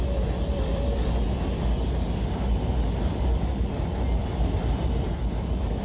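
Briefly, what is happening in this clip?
Deep, steady rumble of a DF4B diesel-electric locomotive working inside a tunnel as it pushes a train of rail-laden flat wagons slowly out.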